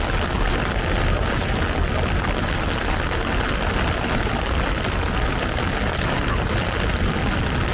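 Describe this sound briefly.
Heavy rain falling steadily, pattering on an umbrella and the street, with a few sharp drip ticks.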